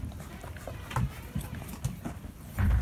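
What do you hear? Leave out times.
Puppies suckling from their mother dog: scattered soft, wet smacking clicks.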